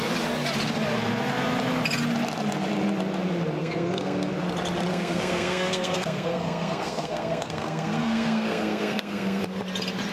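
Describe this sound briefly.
Rallycross Super Car engines revving hard through their gears, pitch repeatedly climbing and dropping as the cars accelerate and brake for corners, with tyres squealing as they slide.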